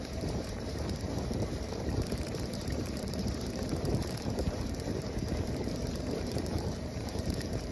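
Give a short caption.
Wind buffeting the microphone during a bicycle ride, a steady low rumble mixed with bicycle tyres rolling over brick pavers.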